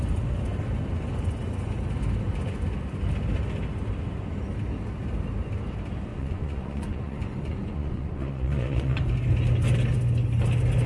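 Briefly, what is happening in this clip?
A car's engine running and road noise, heard from inside the cabin while driving.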